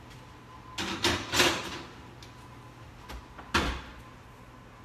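Oven door opened and a skillet of cornbread batter slid in, a rattling stretch about a second in, then the oven door shut with one sharp knock near the end.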